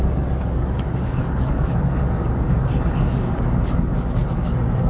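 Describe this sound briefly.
Steady engine hum and road noise from inside a moving vehicle, with faint clicks and rattles over it.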